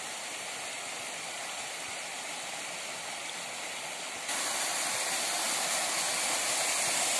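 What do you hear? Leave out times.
Water of a small rocky waterfall rushing and splashing, a steady hiss.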